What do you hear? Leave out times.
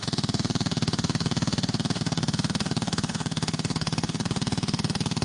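Predator 212cc single-cylinder four-stroke engine on a pocket bike idling steadily.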